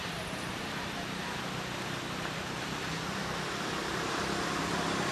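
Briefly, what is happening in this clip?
A motor vehicle running nearby.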